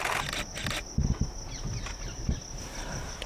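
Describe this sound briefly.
Steady high-pitched insect chirring.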